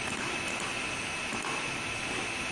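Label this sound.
computer mouse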